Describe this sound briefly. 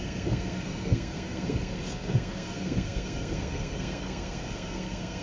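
Hurricane-force wind and rain buffeting a slowly moving car.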